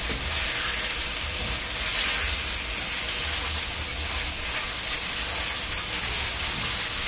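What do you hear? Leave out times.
Beef liver and chopped beef fat frying in hot vegetable oil in a nonstick pan: a steady sizzle, with a silicone spatula stirring through the pieces.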